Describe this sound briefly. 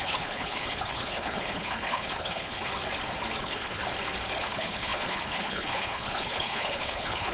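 Steady trickling and splashing of aquarium water, with small scattered ticks.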